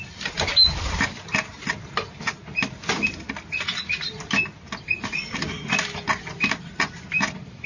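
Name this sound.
dove squab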